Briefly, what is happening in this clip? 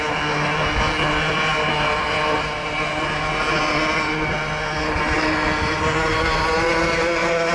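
Motor of a Lesro Rapier radio-controlled model speedboat running steadily as the boat crosses the pond.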